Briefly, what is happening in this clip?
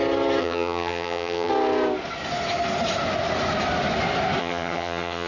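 Union Pacific freight locomotive horn sounding at speed.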